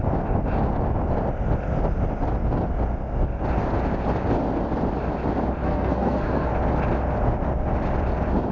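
Steady rush of wind on the microphone over the rolling of longboard wheels on asphalt at downhill speed.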